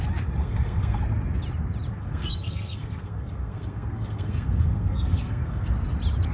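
Small birds chirping: a quick scatter of short, high, falling chirps through the middle stretch, over a steady low rumble.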